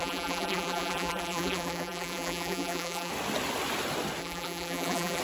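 Small lake waves washing in over a pebble beach: a steady rush of surf that eases slightly and swells again.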